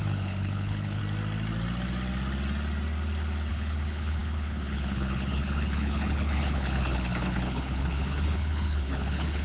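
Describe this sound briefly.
Heavy diesel engine of a bulldozer running steadily.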